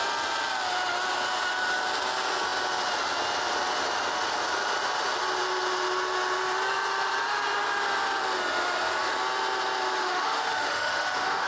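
EGO Power+ CS1804 battery-powered chainsaw cutting down through an oak log: a steady electric motor and chain whine, its pitch sagging a little at times as the chain bites into the wood.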